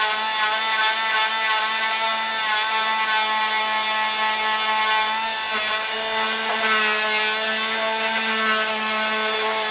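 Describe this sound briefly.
Handheld power sander with a triangular pad running with a steady whine, sanding the filled wooden rim of an old wagon wheel.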